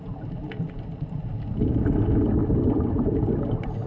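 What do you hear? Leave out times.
Scuba regulator breathing recorded underwater.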